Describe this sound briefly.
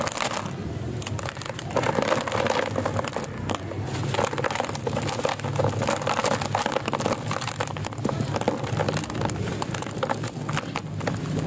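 Clumps of gritty sand crushed and crumbled by hand, grains and small gravel crackling and pouring into a basin.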